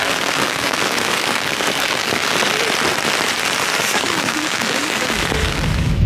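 Heavy rain falling on an open umbrella overhead: a dense, steady hiss of countless drops striking close by. Near the end it gives way to the low, steady rumble of a car driving.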